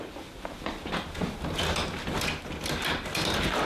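A front door being worked open: the handle and latch rattle and click in a run of irregular knocks that bunch up in the second half. The door is not opening smoothly.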